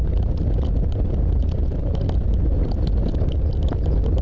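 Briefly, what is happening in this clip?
Jeep CJ7 driving over a rough dirt trail, heard from a hood-mounted camera: a steady, loud, low engine-and-road rumble with wind buffeting the microphone, broken by frequent sharp knocks and rattles from the bumps.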